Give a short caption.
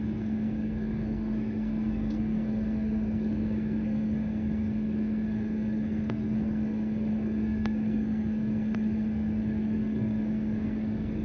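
Steady roar of an airliner's cabin on its descent to land.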